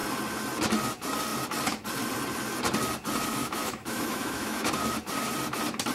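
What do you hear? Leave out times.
A printer printing, its paper feeding out.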